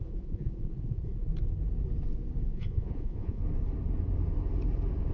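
Steady low rumble of a coach bus driving along, heard from inside the passenger cabin: engine and road noise, with a couple of faint clicks.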